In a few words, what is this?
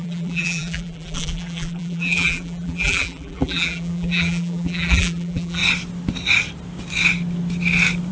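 knife scraping bark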